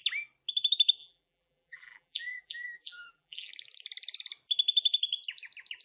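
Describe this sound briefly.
Yellow domestic canary singing: a few short chirps.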